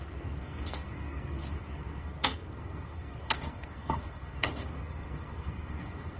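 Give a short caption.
A metal ladle clinking and scraping against an aluminium wok as chicken and papaya in coconut milk are stirred, in scattered knocks.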